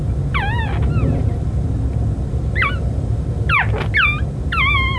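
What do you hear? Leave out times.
Newborn Chihuahua puppy crying.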